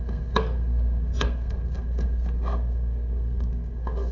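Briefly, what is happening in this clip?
Spring-handled thread snips clipping leftover stitches from a fabric bra strap, with light handling of the fabric on a wooden table.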